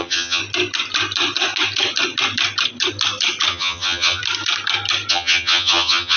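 Wire whisk beating raw eggs in a bowl, its wires clicking against the bowl in a fast, even rhythm of about six strokes a second.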